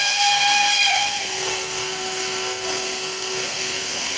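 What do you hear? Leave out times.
Steam locomotive venting steam with a loud, steady hiss.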